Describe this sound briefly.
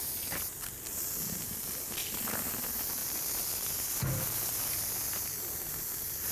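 Food sizzling on a hot open-flame grill, a steady hiss, with two dull thuds as raw beef patties are laid on the grate.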